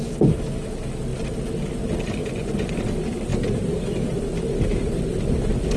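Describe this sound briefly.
Suzuki Samurai 4x4's engine running steadily at low revs while crawling over an off-road track.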